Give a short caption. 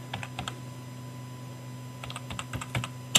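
Typing on a computer keyboard.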